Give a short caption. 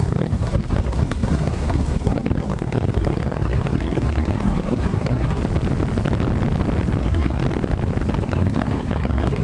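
Electric radio-controlled helicopter in flight, heard through its onboard camera's microphone: steady rotor noise and wind buffeting the mic.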